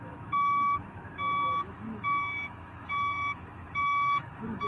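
Truck's reversing alarm beeping: short beeps of one high tone, evenly spaced, a little more than one a second, over a faint low vehicle rumble.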